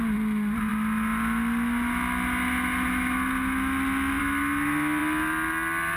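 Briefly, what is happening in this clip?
Onboard sound of a sport bike's inline-four engine running hard on a racetrack, its note sinking slowly and climbing again several times as the rider eases off and accelerates.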